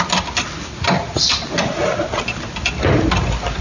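Light, irregular clicking from an old Singer sewing machine converted for al aire embroidery, its mechanism turned slowly by hand.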